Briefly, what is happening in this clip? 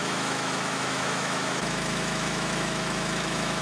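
Single-cylinder four-stroke petrol engine of a 9 hp generator set running steadily.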